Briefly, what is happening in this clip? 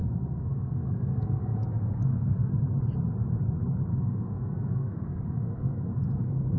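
Steady low rumble of engine and road noise heard inside the cabin of a 2013 Honda Civic 1.6 automatic, cruising at about 54 km/h.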